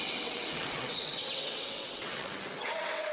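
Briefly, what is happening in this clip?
Basketball being dribbled on a wooden hall floor, with players' voices echoing in the large gym.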